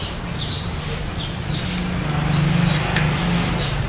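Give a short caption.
A cat chewing and licking pieces of pasta from a plastic plate: scattered small wet clicks and smacks.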